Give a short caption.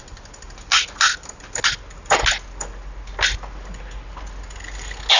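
Irregular sharp clicks and knocks from a bicycle's Shimano Tourney rear derailleur and chain being worked by hand.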